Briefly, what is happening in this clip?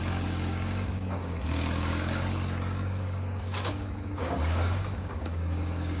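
The LeRoi gasoline engine of a Schield Bantam T35 cable excavator running under load, its steady note shifting a few times as the machine digs and swings. There are several sharp knocks from the machinery.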